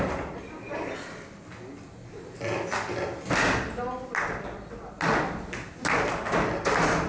Via S. Serafino da Montegranaro, Ascoli Piceno AP, Italia - Indiana Tones -CECI 3A
Soundscape Project, Indiana Tones, Rhythm by short clips from field recordings. Edirol R-09HR